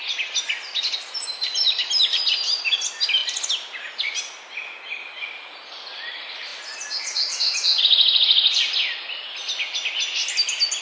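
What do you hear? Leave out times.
Chorus of many forest birds chirping and calling at once over a faint hiss, with a fast buzzing trill.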